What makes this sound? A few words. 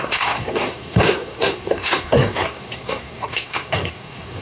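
chewing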